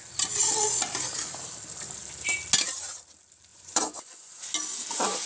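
Metal spoon stirring beef pieces and tomatoes frying in ghee in a metal pot: a steady sizzle with scraping and a few sharp clinks against the pot, easing off briefly about three seconds in.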